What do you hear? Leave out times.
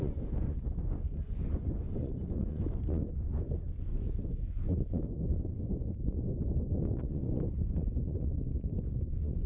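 Wind buffeting a helmet-mounted action camera's microphone as a loud, steady low rumble, with frequent short clicks and knocks of skis and poles on snow as the skier shuffles slowly along.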